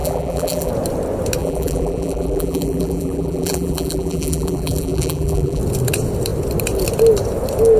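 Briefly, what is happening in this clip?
Wood fire crackling in a fireplace under a hollow, eerie wind that slowly rises and falls in pitch.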